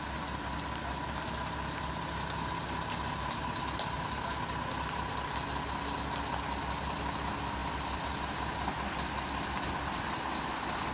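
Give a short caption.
Hino heavy truck's diesel engine running steadily under load as it pulls a trailer carrying a 7.8 m catamaran up a boat ramp.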